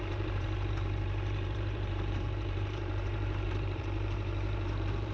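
Renault 651-2 tractor's diesel engine running steadily at close range with a deep, even hum.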